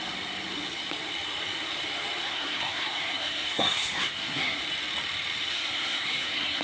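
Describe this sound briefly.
Heavy sawmill machinery running steadily with a high whine.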